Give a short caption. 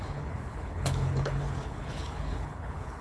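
Hand work with a screwdriver on a plastic door mirror housing.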